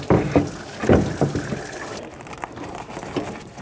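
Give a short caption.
Irregular clicks, knocks and light rattles of gloved hands handling and shifting a car's radiator and AC condenser and the plastic trim around them.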